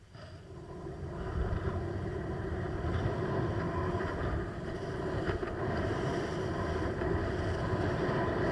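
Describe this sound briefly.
Steady rushing noise of skiing downhill.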